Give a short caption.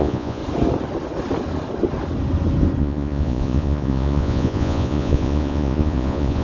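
Passenger ferry under way: a steady low engine hum, water rushing past the hull, and wind buffeting the microphone.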